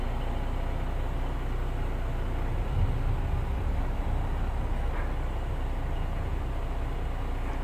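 Heavy vehicle engine running steadily with a low rumble, which swells briefly about three seconds in.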